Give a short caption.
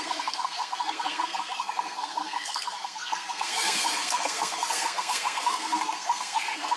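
Frogs calling in a steady chorus of rapid, even pulses.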